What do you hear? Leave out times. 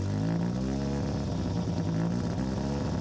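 VW Golf Mk2 hill-climb race car's engine running.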